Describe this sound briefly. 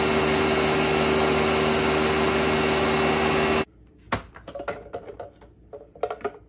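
Countertop blender motor running steadily, blending a homemade white balsamic, olive oil and honey dressing, with a steady hum under a high whine.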